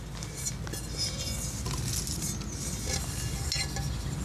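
Large stainless steel pot from a Stanley camp cook set being handled and turned over, giving light scrapes and small metallic clinks scattered through, over a steady low rumble.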